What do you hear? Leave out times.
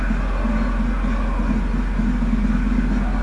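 A steady low hum under faint, indistinct background sound.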